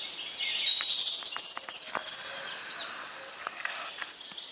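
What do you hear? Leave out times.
Small songbirds singing, several high trilled and chattering phrases one after another, with a few faint clicks in between.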